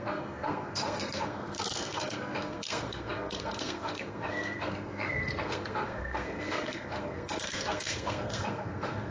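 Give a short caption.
Hands handling a cardboard smartphone box on a wooden table.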